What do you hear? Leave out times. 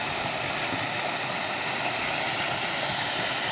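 Water fountain with a dandelion sphere jet and ring of arching jets, spraying and splashing steadily into its basin: an even, hissing rush of falling water.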